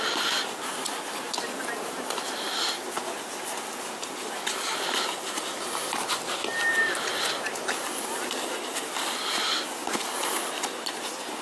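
Footballs being kicked by children in a dribbling drill: scattered sharp kicks, the loudest about five and a half seconds in, over faint distant children's voices.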